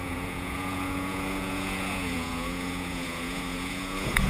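Sea-Doo personal watercraft engine running steadily under way, its tone dipping slightly about two seconds in. A sudden thump comes near the end.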